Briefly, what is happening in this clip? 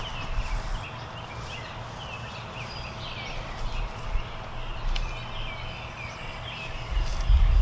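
Backyard outdoor ambience.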